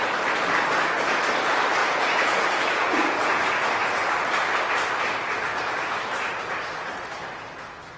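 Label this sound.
audience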